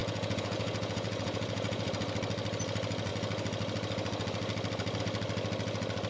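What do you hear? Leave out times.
ARB portable air compressor running steadily with a fast, even chattering pulse, pumping up a punctured tyre to find the leak, with the Yamaha Viking's engine idling underneath.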